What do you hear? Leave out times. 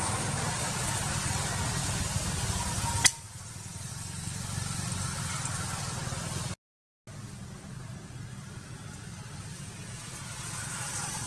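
Steady low rumble of motor traffic, with faint voices in the background.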